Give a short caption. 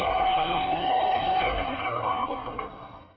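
Electric ducted fan of a HobbyKing Viperjet RC jet whining steadily at full power while the plane tumbles along the runway.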